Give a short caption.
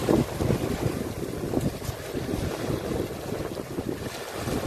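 Wind buffeting the microphone over small waves lapping at the shore, an uneven rushing sound.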